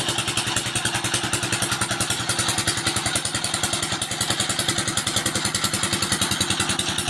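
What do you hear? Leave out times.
Single-cylinder diesel 'Peter engine' running steadily at an even beat while it drives a borehole water pump. Water gushes from the pump's outlet pipe and splashes into the channel below.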